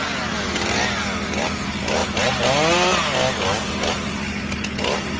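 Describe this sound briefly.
Chainsaw running and being revved: its pitch rises and falls.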